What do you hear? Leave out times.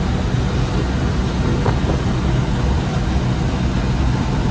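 Bus running on the road: a steady, even drone of engine and road noise with a constant low hum.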